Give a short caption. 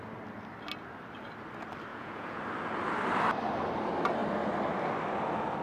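A vehicle passing on the street.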